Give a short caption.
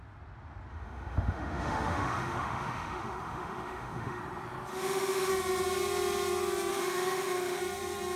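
DJI Mavic Air quadcopter's propellers running as it takes off: a rushing noise builds first.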